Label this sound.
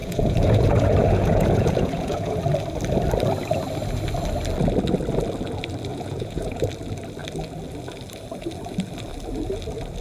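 scuba bubbles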